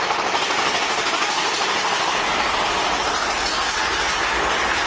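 Mine-train roller coaster running along its track, heard from on board: a steady, loud rush of wheel and track noise, with a deeper rumble coming in about two seconds in.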